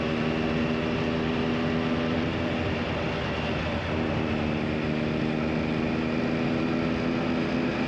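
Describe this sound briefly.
Triumph motorcycle running at road speed: a steady engine note under heavy wind and road noise.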